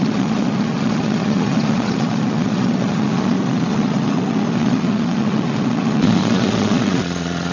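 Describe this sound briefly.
The sawmill's 350 cubic-inch Chevrolet car engine running steadily at a constant speed.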